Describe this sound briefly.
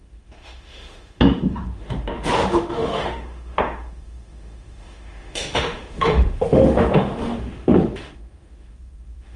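Handsaw cutting through a thick laminated oak countertop, splitting it down its length in a fast, steady rhythm of push-and-pull strokes.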